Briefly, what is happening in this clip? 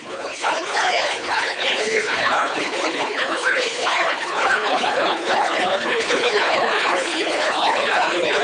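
Several people chatting at once in a room, overlapping voices with no single speaker standing out.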